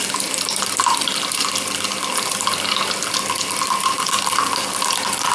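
Brewed coffee trickling from the spout of a stainless-steel Esbit stovetop coffee maker into a mug: a faint, steady run of small drips and splashes. Steam pressure in the pot is forcing the coffee up through the grounds as the brew comes to the boil.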